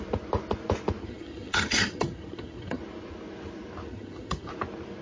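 Rapid light tapping of an ink pad being dabbed onto a rubber stamp, about six quick taps in the first second. A louder clatter about two seconds in as the stamping platform's hinged clear plate is brought down, then a few faint clicks as fingers press on it.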